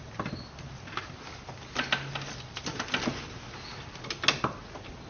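Brake master cylinder being worked by hand onto the brake booster studs: a scatter of light metallic clicks and knocks, busiest between about one and a half and four and a half seconds in.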